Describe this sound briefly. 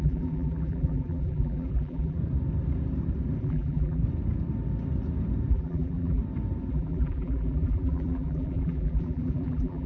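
Cabin noise of an Airbus A320-family jet airliner taxiing: a steady low rumble from the jet engines with a faint, steady engine whine over it.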